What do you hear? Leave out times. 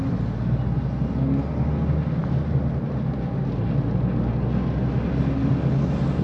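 Car cabin noise while driving on wet roads: a steady low engine and tyre rumble with a wash of road spray, and scattered sharp ticks on the windscreen.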